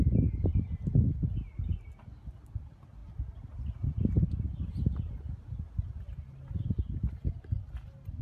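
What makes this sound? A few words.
bird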